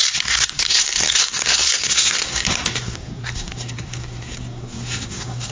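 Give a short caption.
Hockey trading cards being handled and flipped, with many short clicks and slides of card stock.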